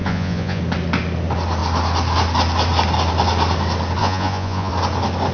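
Paintbrush with little white paint on it stroking over fabric: faint dry scratching, a few light ticks at first, then quick continuous brushing from about one and a half seconds in.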